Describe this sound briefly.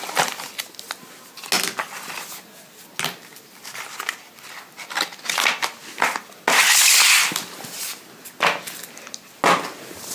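An e-reader's cardboard box and its packaging being handled and opened by hand: scattered rustling, crinkling and tearing with sharp taps and knocks.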